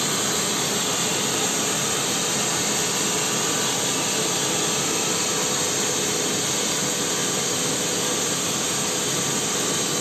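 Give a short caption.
A vertical band sawmill running and sawing through a mahogany log, with a steady, unbroken saw noise.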